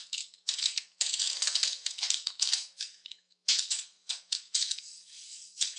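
Typing on a computer keyboard: quick runs of key clicks broken by short pauses, with a brief stop about three seconds in.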